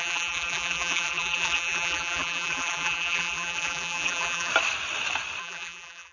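Steady rushing noise of wind and lake water, with a couple of faint clicks, fading out near the end.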